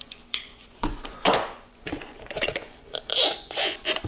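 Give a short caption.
Small cardboard product box being slit open and unpacked.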